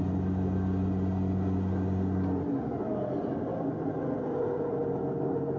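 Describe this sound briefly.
Off-road vehicle engine running slowly, heard from inside the cab.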